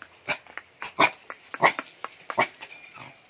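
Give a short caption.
Small dogs barking in short yaps.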